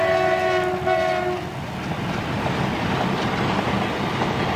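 A freight train's horn sounds a chord of several steady tones that cuts off about one and a half seconds in. After it comes the steady rolling rumble of a long container train's wagons passing on the track.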